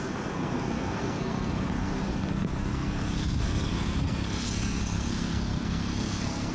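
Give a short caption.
Outdoor roadside background with the noise of passing vehicles.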